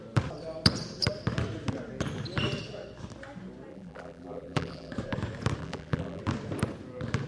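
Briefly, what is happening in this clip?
Basketball bouncing on a hardwood gym floor during dribbling drills: irregular thuds throughout, with people talking in the background.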